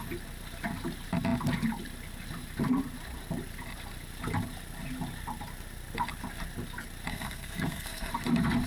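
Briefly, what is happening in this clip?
Choppy water slapping against the hull of a sailing dinghy.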